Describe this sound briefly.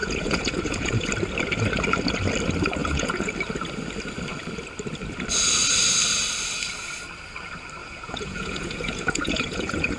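Scuba diver breathing through a regulator underwater.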